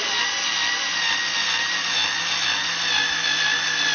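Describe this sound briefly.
Performance Power PSD36C-LI 3.6 V cordless screwdriver driving a 4x60 wood screw into fir.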